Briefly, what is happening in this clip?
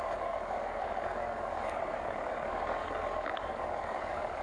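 Lifted Jeep Cherokee off-roader on huge mud tyres driving through snow.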